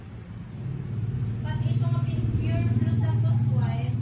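A motor engine running with a steady low rumble that grows louder about a second in, with people talking over it.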